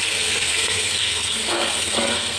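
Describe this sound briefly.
Yogurt-marinated chicken pieces frying in hot oil.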